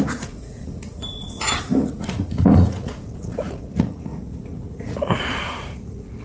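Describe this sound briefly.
Handling noises from a tomahawk and its stiff nylon sheath on a wooden table: a few scattered knocks.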